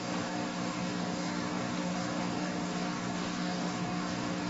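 Steady low electrical hum with a faint hiss: room tone. A soft, faint bump about four seconds in as the rabbit is set back down on the carpeted table.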